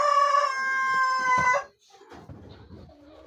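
A rooster crows once, loud and close, one call of about two seconds that cuts off sharply.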